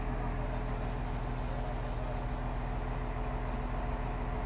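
Large diesel engine of a truck-mounted crane running steadily at an even speed, a constant drone that does not rise or fall.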